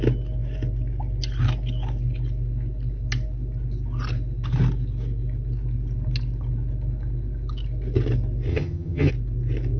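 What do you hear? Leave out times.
Freezer frost being chewed.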